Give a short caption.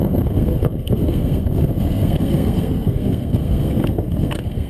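Wind buffeting the camera microphone over the rumble of a dog-pulled scooter rolling fast down a rough dirt track, a steady heavy low rushing with a few faint clicks and rattles.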